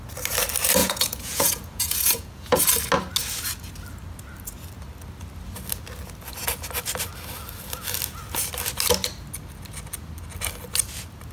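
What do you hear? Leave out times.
X-Acto knife slicing through a styrofoam block: many short cutting strokes at irregular intervals.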